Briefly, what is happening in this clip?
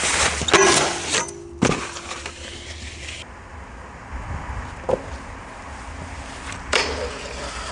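Snowskates on rails and snow: several long sliding, scraping stretches that fade out, with sharp loud clacks of the board hitting rails and landing, about eight in all.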